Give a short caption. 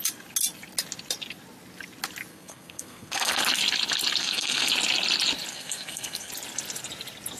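Scattered clinks and taps of utensils against a two-handled metal cooking pot and a ceramic plate while cooking fish and green banana curry.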